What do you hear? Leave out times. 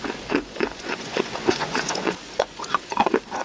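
Close-miked biting and chewing of a soft, creamy food: a dense run of smacking mouth clicks, with a few louder ones.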